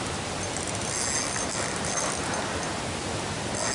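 Ultralight spinning reel being cranked in short spells, a faint high whir from its gears as a hooked fish is reeled in, over a low steady hiss of wind and water.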